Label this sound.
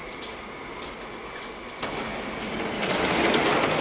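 sliding door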